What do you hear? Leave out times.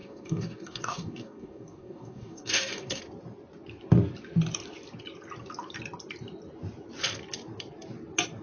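Wet soaked rice and lentils being added in batches to a steel mixer-grinder jar: a few louder wet clatters against the steel, with smaller knocks and drips between, over a faint steady hum.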